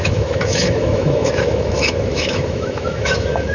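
A metal spoon stirring and scraping cubed coconut meat around a nonstick frying pan in short, irregular strokes, over a steady hiss. A thin whistling tone rises in near the end.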